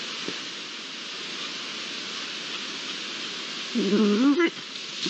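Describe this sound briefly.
Iberian lynx calling out of view.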